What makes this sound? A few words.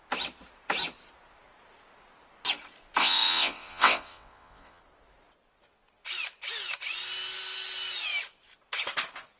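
cordless drill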